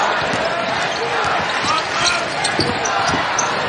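Basketball being dribbled on a hardwood court, a few irregular bounces over the steady murmur of the arena crowd.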